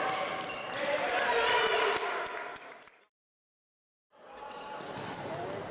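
Basketball game noise in a gym: voices of the crowd and players together with the ball bouncing on the floor. The sound cuts out completely for about a second just after the middle, then the game noise comes back, quieter.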